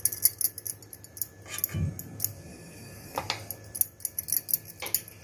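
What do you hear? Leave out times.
Wooden spatula scraping and tapping against a steel cake tin while spreading a moist vegetable stuffing, with light metallic clinks from a steel plate touching the tin's rim: a quick run of small irregular clicks and scrapes, a few stronger knocks among them.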